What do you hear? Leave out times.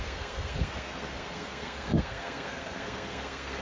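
A steady low machine hum.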